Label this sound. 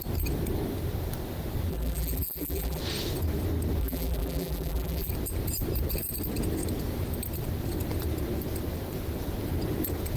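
hook sharpener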